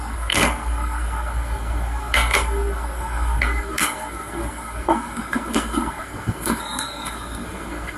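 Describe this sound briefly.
Hard plastic cube stands clacking as they are set down on a wooden table and knocked into place against one another. About a dozen sharp clacks come at uneven intervals, with a few lighter clicks as the stands are nudged together.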